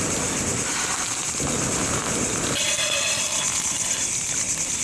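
Crickets chirring steadily at night, a high, fast-pulsing trill, over a faint low noise.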